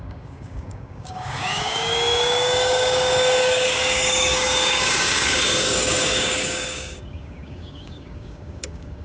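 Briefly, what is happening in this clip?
Honda EU2000i inverter generator's single-cylinder four-stroke engine running steadily just after being started, an "old school racket".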